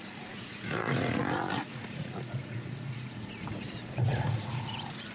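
Lionesses growling over a zebra carcass, a longer growl about a second in and a shorter one near the end: squabbling over the food at the kill.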